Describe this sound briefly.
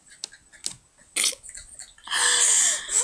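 A girl's breathy, wheezing laughter close to the microphone, in several bursts.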